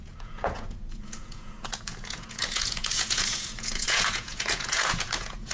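Foil trading-card pack wrapper crinkling and being torn open by hand, with its two loudest rips about three and a half and four and a half seconds in. A single light tap comes about half a second in.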